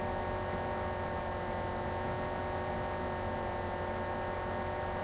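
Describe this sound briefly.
A steady electrical hum made up of several constant tones over a low background hiss, unchanging.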